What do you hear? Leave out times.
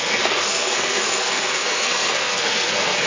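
Pellet cooler running: a vibrating screen shaking pellets across its mesh and out the chute, with the blower fan going. A steady, loud mechanical rattle with a high whine over it.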